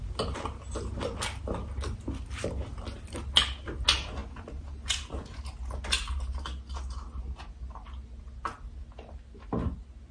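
Close-miked chewing of cooked beef pizzle: wet smacking and sticky mouth clicks coming irregularly, over a faint steady low hum.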